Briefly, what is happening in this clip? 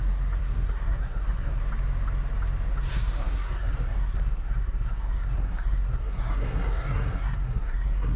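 Semi-truck diesel engine idling steadily, heard from inside the cab.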